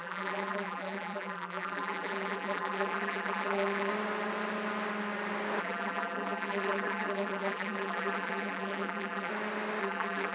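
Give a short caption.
Quadcopter drone's electric motors and propellers whirring steadily, heard from the drone's own camera.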